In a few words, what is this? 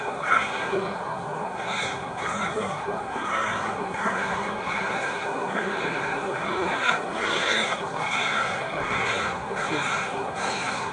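crow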